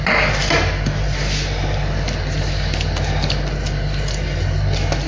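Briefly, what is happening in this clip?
Hands handling soft bread dough on a marble counter.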